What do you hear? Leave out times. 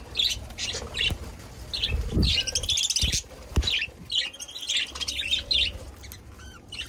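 Budgerigars chirping: a steady run of short, high chirps and tweets, with scattered low thumps and wing flutters from birds on the feeding hand.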